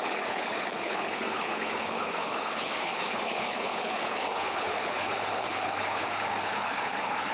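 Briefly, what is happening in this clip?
Heavy vehicle engine running steadily.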